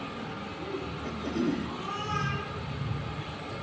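A pause in the talk: faint, distant voices murmuring over room tone, a little more noticeable around the middle.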